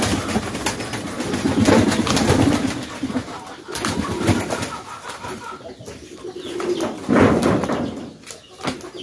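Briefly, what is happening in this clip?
Domestic pigeons cooing while others bathe in a basin of water, splashing and flapping their wings.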